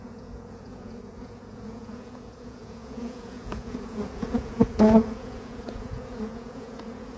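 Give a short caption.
A honeybee swarm buzzing steadily and close by, a deep hum with a higher tone above it, the bees stirred up as they are scooped off the tree trunk into a hive box.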